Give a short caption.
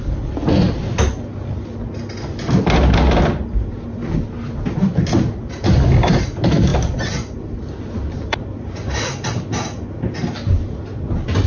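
Kitchen clatter: an irregular series of knocks, bumps and short scrapes from things being handled.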